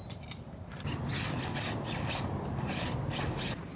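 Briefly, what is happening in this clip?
Metal tent stakes being knocked loose with a peg hammer and pulled from stony ground.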